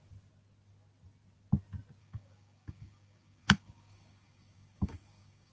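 Half a dozen or so sharp, scattered clicks and taps, the loudest about three and a half seconds in, over a faint steady low hum: a Chromebook's touchpad and casing being handled while a web page is scrolled.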